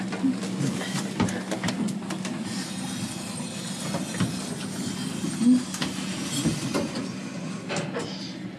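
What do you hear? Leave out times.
Overhead geared traction elevator car travelling down, heard from inside the car: a steady low hum with a few faint knocks and clicks.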